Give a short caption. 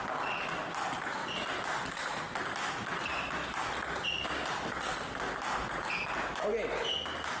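Table tennis multiball practice: a rapid, unbroken run of sharp clicks as a stream of celluloid-type plastic balls is fed, struck with flat meet strokes off a rubber-faced paddle, and bounces on the table.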